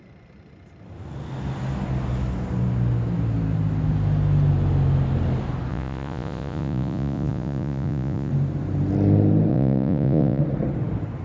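Engine of a body-kitted Porsche: about a second in it comes up loudly and runs as the car pulls away, and near the end it rises in pitch as it accelerates.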